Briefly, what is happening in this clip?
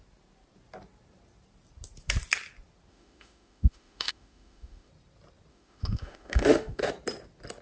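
Hands handling plastic toys beside a glass dish of slime: scattered sharp clicks and knocks.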